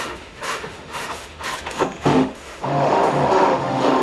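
A cordless drill-driver runs steadily from about three seconds in, driving out a fender bolt. Before it come a run of short clicks and scrapes from hand tools working at the fender.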